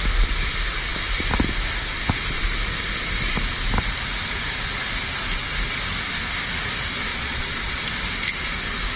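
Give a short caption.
Waterfall rushing close by in a steady, even rush of water. Now and then come sharp clicks and knocks from via ferrata carabiners and hands on the steel cable.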